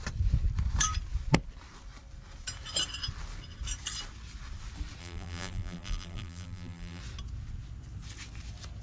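Two open-end wrenches clinking and tapping on a barbed transmission cooler line fitting as it is tightened into the radiator, a scatter of sharp metal clicks over a steady low rumble.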